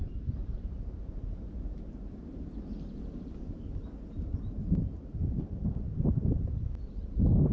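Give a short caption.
Wind rumbling on the microphone.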